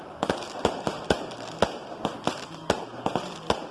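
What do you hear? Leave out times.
Fireworks.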